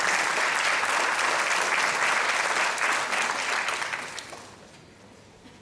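Audience applauding, starting all at once and dying away about four seconds in.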